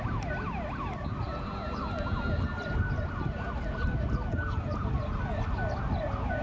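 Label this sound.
siren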